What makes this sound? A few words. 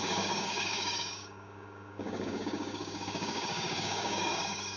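wood lathe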